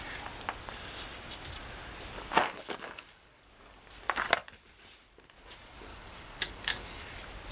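Sharp metallic clicks and knocks, a few at a time with pauses between, from hands working the brake caliper and its slide bolts on a truck's front brake.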